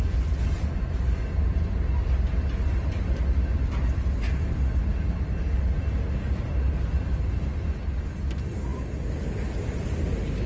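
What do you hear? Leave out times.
A freight train of BNSF covered hopper grain cars rolling past close by, a steady rumble of steel wheels on the rails.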